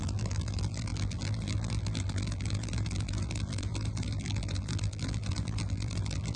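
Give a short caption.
Two Pro Nitrous drag cars' nitrous-fed V8 engines rumbling loudly at the starting line.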